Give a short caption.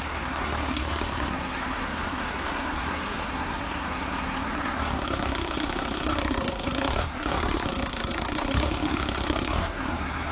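Sonalika DI 60 tractor's diesel engine running steadily, getting louder and easing back several times.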